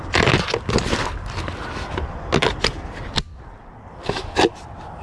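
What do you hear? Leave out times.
Dry branches and brush crackling and snapping in short, irregular bursts.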